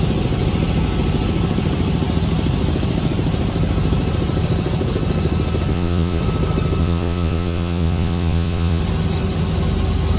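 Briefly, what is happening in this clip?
Light helicopter in flight, heard from inside the cabin: a steady loud drone of engine and rotor, with a few steady whining tones above it.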